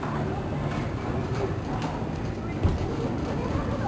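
Carousel in motion: a steady mechanical rumble and rattle from the turning platform, with faint riders' voices mixed in. One short knock about three seconds in.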